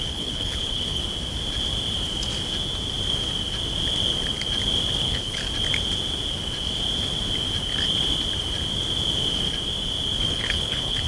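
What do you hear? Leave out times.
A cricket's steady, unbroken high trill runs on without pause. Short rustles of dry leaves, an animal stepping and foraging in the leaf litter, come now and then.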